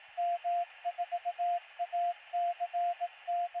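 Morse code in a steady tone of about 700 Hz, keyed in dashes and dots that spell the callsign KM4ACK (-.- -- ....- .- -.-. -.-), over a steady hiss.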